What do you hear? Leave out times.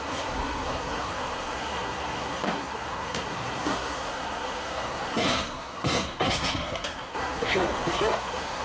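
Loaded barbell with bumper plates knocking and being set down on a lifting platform during snatch deadlifts.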